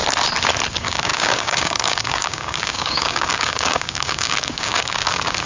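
Plastic flour bag crinkling and rustling as it is handled, opened and tipped out, with many sharp crackles.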